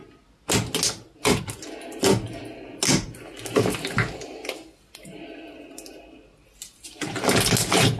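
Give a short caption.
Thick green slime being poked, stretched and kneaded by hand, giving off rapid crackles and pops from the air pockets trapped in it, with soft squelches underneath. The popping is dense for most of the time.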